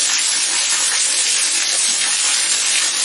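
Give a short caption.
Waterfall rushing: a steady, even hiss of falling water, bright and with little low rumble, unchanging throughout.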